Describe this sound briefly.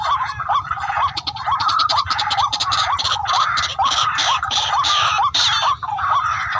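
Rail (tikling) calling.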